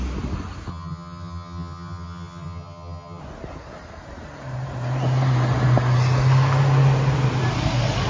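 Ferrari 488 Spider's twin-turbo V8 running with a steady low drone as the car drives slowly past over city traffic. It grows louder about four and a half seconds in and holds an even pitch without revving.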